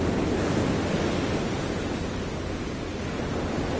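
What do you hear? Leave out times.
Small waves washing onto a sandy beach.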